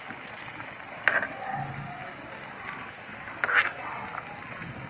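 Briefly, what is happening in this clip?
Spatula stirring vegetables frying in tomato masala in a nonstick pan.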